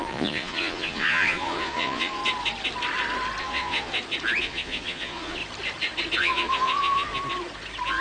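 Birds singing: a fast, even ticking trill runs throughout, overlaid by clear whistled notes that rise and fall, repeating every second or so.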